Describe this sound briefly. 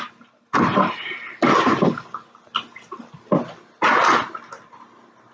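A plastic fork scraping in a styrofoam takeout container and the container creaking as it is handled, in several short noisy bursts.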